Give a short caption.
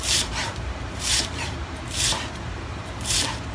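Chef's knife chopping chives on a thick round wooden chopping block.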